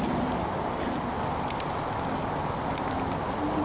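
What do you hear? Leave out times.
Turbine-powered unlimited hydroplane running at speed across the river, a distant steady whine that rises slowly in pitch, heard under heavy wind noise on the microphone.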